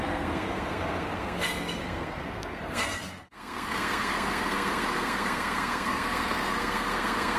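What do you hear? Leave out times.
A GWR Hitachi Intercity Express Train running past on the rails, with a few clicks from the wheels over rail joints.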